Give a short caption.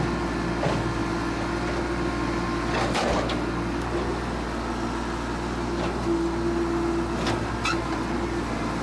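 New Holland compact tractor's diesel engine running steadily while the front loader works, with a few sharp knocks.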